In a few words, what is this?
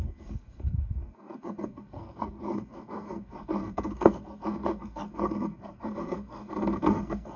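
knife scraping wood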